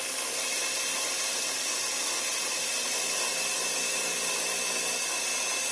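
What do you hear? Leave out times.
Milling machine spindle running while a thin end mill, fed down by the quill, cuts into an aluminum block, with a wavering whine that rises in pitch during three passes.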